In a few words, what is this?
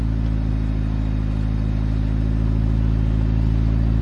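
car engine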